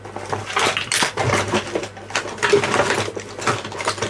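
Irregular clicks, taps and rattles of small objects being handled and rummaged through, with one sharp click about a second in.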